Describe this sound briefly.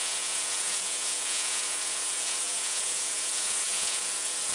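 Homemade spark-gap Tesla coil firing.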